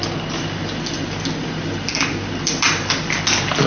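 Light clicks and taps of small model-kit parts and screws being handled against a wooden tabletop, with a short run of sharper clicks a little before three seconds in.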